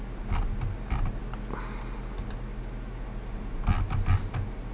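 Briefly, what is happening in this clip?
Scattered light clicks from computer use at a desk, about six in all, over a steady low electrical hum.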